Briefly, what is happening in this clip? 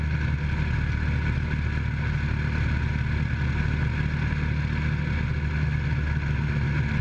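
Micro stock dirt-track race car's engine running steadily under way, heard from inside the open cockpit over wind and track noise.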